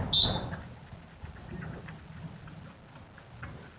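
Sprint start on a track: the end of a loud shouted start command, falling in pitch, then a brief high-pitched whistle-like blast about half a second in. After that only faint low background noise with scattered faint ticks as the runners go.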